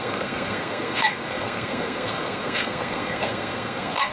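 Two sharp clinks of a mason's steel trowel about three seconds apart, with fainter ticks between, as mortar is worked into a gap in a masonry wall.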